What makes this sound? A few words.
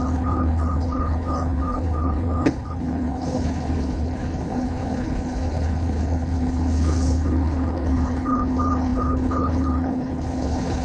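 construction machine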